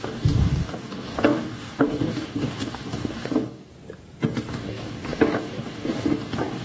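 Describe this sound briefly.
Toy AEG Lavamat washing machine's small motor turning the drum, with a steady high whine and wet laundry sloshing and splashing in the water.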